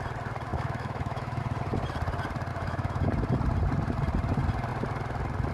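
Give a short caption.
An engine running at a steady low idle, with a light rapid clatter over the even hum.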